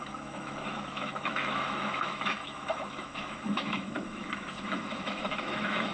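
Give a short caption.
Small boat out on choppy water: water sloshing and slapping against the hull, with many short splashes and knocks, over a steady low hum.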